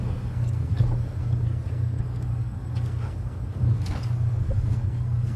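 Steady low hum of room noise, with faint rustling and a few light knocks.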